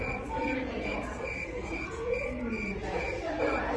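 A short, high-pitched chirp or beep repeated evenly about three times a second, stopping about three seconds in, with faint voices underneath.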